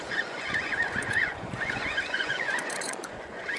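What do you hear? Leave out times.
Spinning reel being cranked steadily, a continuous whirr from its gears and line.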